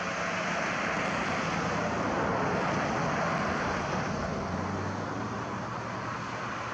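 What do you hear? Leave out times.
Engine noise of passing motor traffic.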